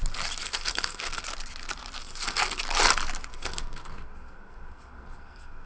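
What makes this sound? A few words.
card pack wrapper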